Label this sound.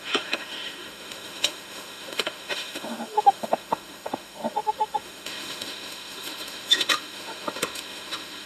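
chicken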